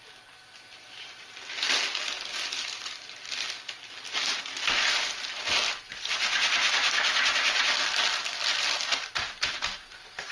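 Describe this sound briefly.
Crinkling and crackling of a plastic bag of cardboard jigsaw puzzle pieces being handled and pressed into a cardboard box, with the loose pieces shifting inside the bag.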